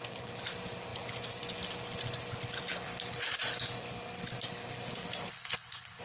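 Hand spline tool rolling rubber spline into the channel of a metal window-screen frame: scattered small clicks and ticks, with one brief louder scrape about three and a half seconds in.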